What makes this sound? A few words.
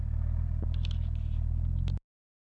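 car engine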